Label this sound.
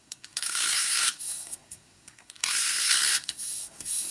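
paper rubbing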